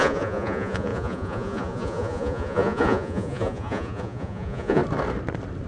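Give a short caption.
Wheels of a Hamboard fish, a giant surf-style skateboard, rolling steadily on pavement, with several sharp knocks and scuffs.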